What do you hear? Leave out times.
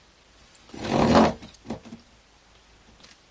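Ordinary wood hand saw cutting square white plastic downpipe: two slow rasping strokes, a pause.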